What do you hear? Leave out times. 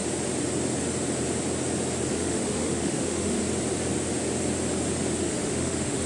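Steady machinery drone: a continuous low hum with a constant hiss above it, unchanging throughout.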